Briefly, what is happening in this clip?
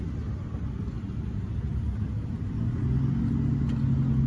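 Low rumble of street traffic.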